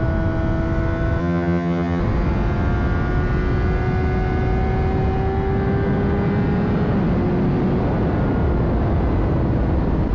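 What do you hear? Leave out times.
Honda CBR600RR inline-four engine under way on the road, with wind rush.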